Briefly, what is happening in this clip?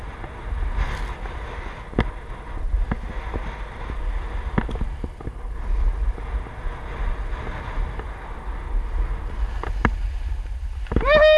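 Skis running over groomed snow, with a steady rumble of wind on the microphone and scattered scrapes and clicks.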